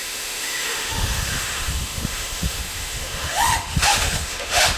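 FPV quadcopter's brushless motors whining faintly, then surging in a rising glide and several sharp bursts in the last second and a half as the quad goes out of control after a flip in air mode. The pilot blames the erratic behaviour on the 4S lipo battery.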